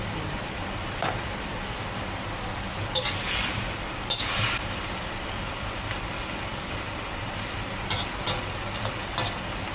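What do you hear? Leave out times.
White gourd and carrot strips sizzling in a wok as they are stir-fried, a steady frying hiss. Now and then the metal spatula clicks and scrapes against the wok.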